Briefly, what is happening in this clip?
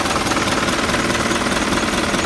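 Isuzu Elf truck's diesel engine idling steadily with the cab tilted open.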